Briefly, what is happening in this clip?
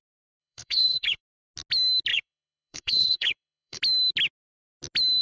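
Bird-lure recording of a prenjak atas (ciblek klawu) calling.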